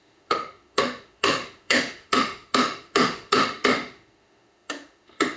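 A mallet tapping a metal seal driver to drive a double-lip shaft seal into the bore of a Ford power steering gearbox's input shaft housing. There are about a dozen quick taps, roughly two a second, each with a short metallic ring, and a brief pause about four seconds in.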